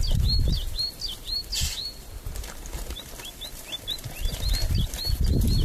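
A small bird calling over and over in quick short chirps, about three a second, with low rumbling bursts at the start and again about five seconds in.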